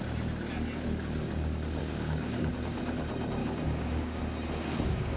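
Jet engine of the Lockheed X-35 X-plane running steadily on the ground: a deep rumble with a thin, steady high tone above it.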